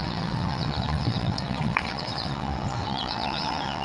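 Small birds chirping in short, high calls that come several times, over steady low background noise.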